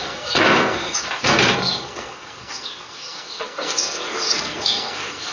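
Small birds chirping in the background, with two short noises of handling or movement about a half and one and a half seconds in, which are the loudest sounds.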